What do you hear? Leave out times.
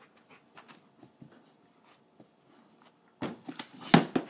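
Black Labrador retriever panting, with faint small clicks and rustles.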